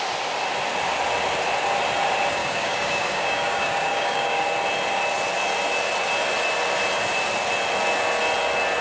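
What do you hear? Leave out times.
Three-rail O-gauge model trains running on the layout's track: a steady rolling rush of wheels on rails with a constant high whine and shorter tones that come and go.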